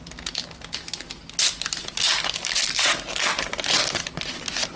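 Plastic wrapper of a Panini Adrenalyn XL trading-card packet crinkling as it is handled and torn open by hand, in a quick run of crackly rustles that are loudest in the middle and die away near the end.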